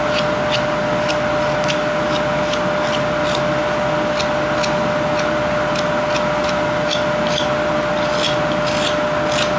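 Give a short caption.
Whittling knife paring small chips off a wooden carving: a scatter of short, faint scrapes and clicks. A steady hum with one constant tone runs underneath.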